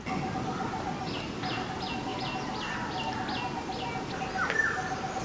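Birds calling: a quick run of about nine short, falling chirps, about four or five a second, over a steady pulsing note.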